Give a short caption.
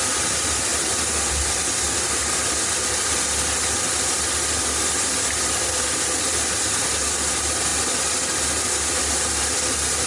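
Water running steadily from a tap, an unbroken hiss.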